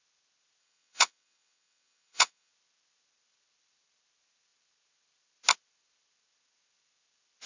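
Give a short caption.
Computer mouse button clicking, nine single sharp clicks at uneven intervals, the last two close together like a double-click.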